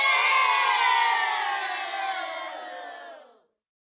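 A crowd of many voices shouting together, starting suddenly, drifting slightly lower in pitch as it fades, and stopping after about three and a half seconds.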